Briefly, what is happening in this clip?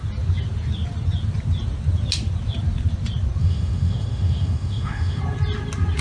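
Metal tongs clicking against a wire grill rack.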